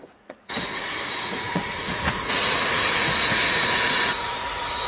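Dyson cordless handheld vacuum switching on under a second in and running steadily with a high motor whine while vacuuming a car's floor mat. It is louder for about two seconds in the middle.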